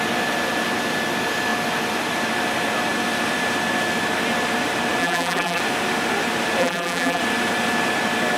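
Steady, loud machine noise with a constant high whine and lower hums held throughout, unchanging.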